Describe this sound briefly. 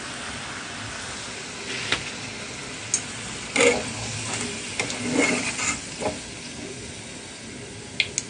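Potato fries deep-frying in hot oil in a metal kadhai: a steady sizzle, with a slotted spoon clinking against the pan a few times as the fries are stirred and lifted.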